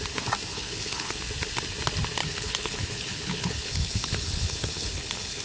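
Strips of raw pork belly sizzling in a hot black frying pan: a steady frying hiss with scattered sharp pops and crackles as the fat spits, while tongs move the meat.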